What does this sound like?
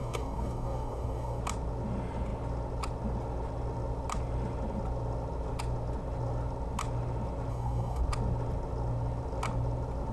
Sound effects > Objects / House appliances
A Kodak M4 Instamatic movie camera locking and unlocking.